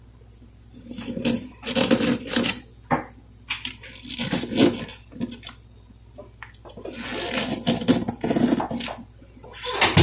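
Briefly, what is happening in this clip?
Contact paper being handled, with intermittent rustling and tearing sounds as the sheet is worked by hand.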